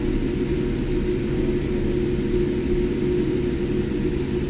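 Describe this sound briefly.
Steady cabin rumble inside a Boeing 787 taxiing after landing: the engines at low thrust make an unbroken low drone with a few steady hum tones.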